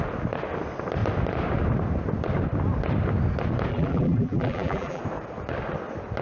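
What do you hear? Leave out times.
Many fireworks going off across a town at once: frequent sharp bangs at uneven intervals, some much louder than others, over a steady low rumble.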